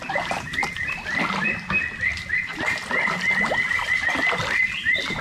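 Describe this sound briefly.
Chorus of small animal calls from the swamp forest: many short chirps repeated rapidly, with scattered clicks and knocks among them.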